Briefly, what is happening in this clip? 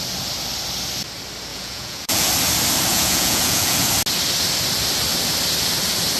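Steady rush of water pouring from an artificial rock waterfall into a pool in a glass-roofed greenhouse.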